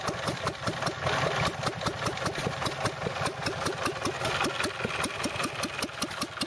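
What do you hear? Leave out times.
Small vintage stationary engine running steadily with a fast, even firing beat.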